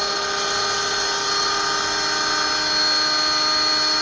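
Electric RC model helicopter with an Agusta 109 scale fuselage hovering: a steady whine from the electric motor, gears and spinning rotors, made of several held tones.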